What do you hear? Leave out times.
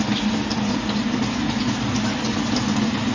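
Puff-pastry empanadas deep-frying in hot oil in a stainless steel wok: the oil sizzles steadily, with scattered crackling pops.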